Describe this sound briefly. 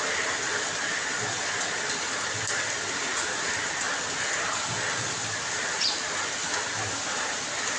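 Steady rain falling on wet paving and puddles, an even hiss and patter.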